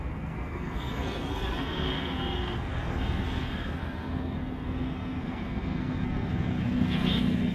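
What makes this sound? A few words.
truck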